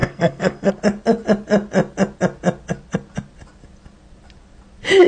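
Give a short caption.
A woman laughing in three long bouts of rhythmic 'ha-ha-ha', each starting loud and tapering off, with short pauses between. It is a deliberate laughter yoga exercise.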